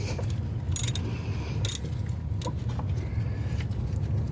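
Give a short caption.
Socket wrench with a 12 mm socket working an alternator mounting bolt loose.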